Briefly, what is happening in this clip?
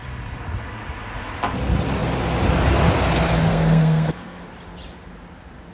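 A Mercedes-Benz Actros 2540 lorry's diesel engine running close by, growing steadily louder with a steady engine hum under the noise.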